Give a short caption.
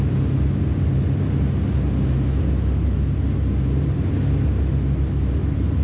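A ferry's engines running steadily at cruising speed, a deep even drone, with the rushing wash of the propeller wake churning behind the stern.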